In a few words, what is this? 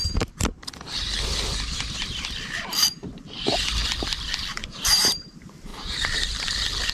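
fishing reel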